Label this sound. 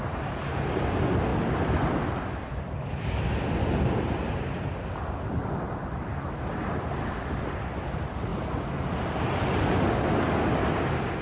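ocean surf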